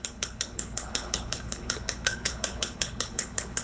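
A metal fork beating egg yolks in a ceramic bowl, clicking rapidly and evenly against the bowl, about seven strokes a second.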